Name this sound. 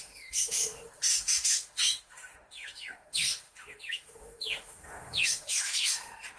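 budgerigar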